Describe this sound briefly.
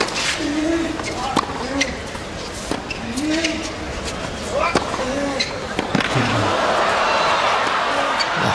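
Tennis rally on a hard court.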